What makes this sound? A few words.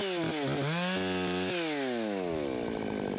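chainsaw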